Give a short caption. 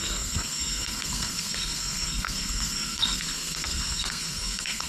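Tropical forest ambience.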